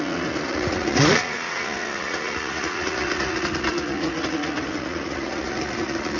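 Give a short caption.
1998 Yamaha SRX 600's three-cylinder two-stroke engine, fitted with a DG silencer, idling.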